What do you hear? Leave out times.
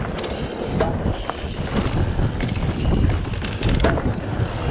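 Mountain bike riding down a dirt singletrack: wind buffeting the microphone and tyres rolling on the trail, with scattered clicks and rattles from the bike over bumps.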